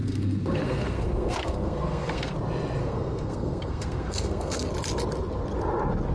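Fishing pliers clicking and scraping on the treble hooks and hard plastic body of a crankbait lure while it is worked out of a fish's mouth, in many sharp irregular ticks starting about half a second in. A steady low rumble runs underneath.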